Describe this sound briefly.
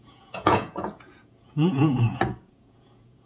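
Close-miked mouth sounds of a person chewing steak, with many small wet clicks and smacks scattered throughout.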